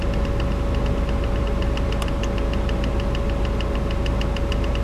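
Scania R420's inline-six diesel engine idling, heard from inside the cab: a steady low rumble with a constant mid-pitched hum and a fast, even light ticking about six times a second.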